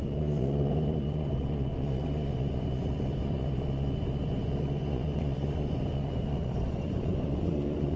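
Motorcycle engine running steadily at cruising speed, a low rumble with wind and road noise, and slight changes in engine pitch near the start and near the end. A faint steady high whine sits over it.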